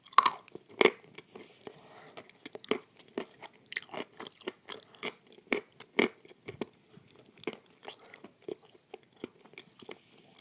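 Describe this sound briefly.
Crunching bites and chewing of dry chunks of Uzbek blue edible clay.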